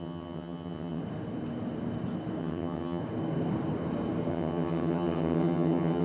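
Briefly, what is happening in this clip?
South Western Railway Class 455 electric multiple unit pulling into the station alongside the platform, growing louder as it draws near.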